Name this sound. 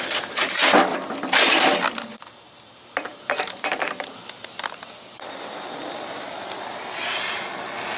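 propane torch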